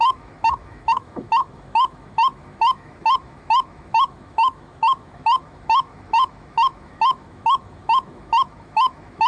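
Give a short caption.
White-breasted waterhen calling.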